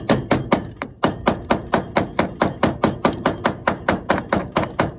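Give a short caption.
Hammer lightly tapping a socket against the outer race of a new sealed ball bearing, driving it down into a mower blade spindle housing.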